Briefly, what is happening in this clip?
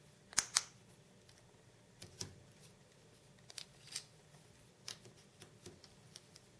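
Handling of a plastic Canon CLI-8 ink cartridge and its orange clip: sharp plastic clicks and taps.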